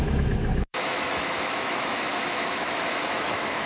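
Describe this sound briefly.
Car engine heard from inside the cabin, running with a steady low hum.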